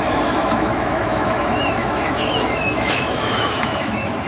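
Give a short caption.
Birds singing.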